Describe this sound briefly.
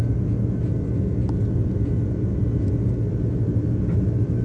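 Airliner cabin noise during the takeoff run and climb: a steady, loud low rumble of the engines at takeoff power.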